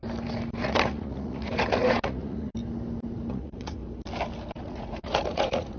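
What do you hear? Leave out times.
Irregular scraping and crunching from a coil of rigid vinyl rub rail being handled and uncoiled on gravel, in about half a dozen short noisy bursts.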